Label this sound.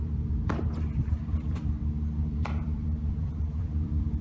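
catcher's mitt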